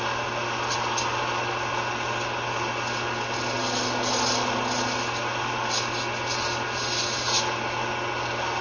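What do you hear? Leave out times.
A skew chisel cutting an acrylic pen blank spinning on a wood lathe: a continuous scraping rasp over the lathe motor's steady hum.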